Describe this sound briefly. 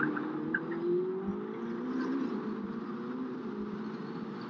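Ferrari SF90 Stradale's twin-turbo V8 driven hard, its pitch climbing and dropping again and again as it pulls through the gears and slows for corners.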